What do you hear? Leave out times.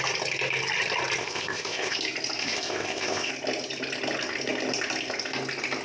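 Water running and splashing steadily into a goldfish tank, over a faint steady low hum.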